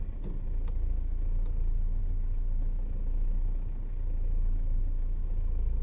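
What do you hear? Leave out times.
Off-road SUV engine running as a steady low rumble.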